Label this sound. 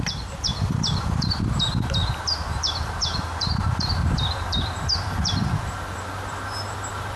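bird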